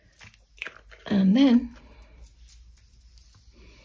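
A short vocal sound, like a hum with a rising then falling pitch, about a second in, with a few faint clicks of handling around it.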